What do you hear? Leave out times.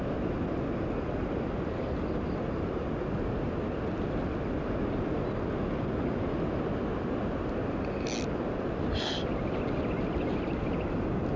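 Steady low rumble of wind buffeting the microphone, with a few brief clicks.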